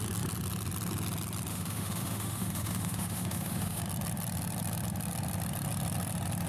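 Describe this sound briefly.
Front-engine dragster's engine idling loudly and steadily, with a deep even low note and no big revs.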